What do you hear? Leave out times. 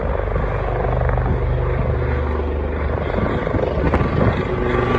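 Four AgustaWestland AW159 Wildcat helicopters flying past in formation: continuous rotor and engine noise with a steady low hum.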